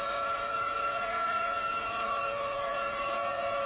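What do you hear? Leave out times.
Federal Signal 500AT rotating outdoor warning siren sounding a steady tone for a tornado warning drill, its pitch holding level.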